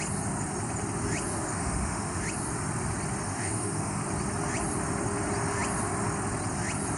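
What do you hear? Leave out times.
Insects, crickets among them, singing in an evening chorus.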